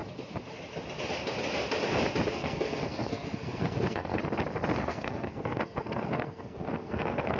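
Passenger train running along the track, heard from an open coach door: a steady rumble of wheels on rails with many quick clicks, mixed with wind noise on the microphone.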